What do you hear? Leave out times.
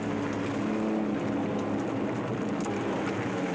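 Rally car engine being driven hard down a gravel mountain pass.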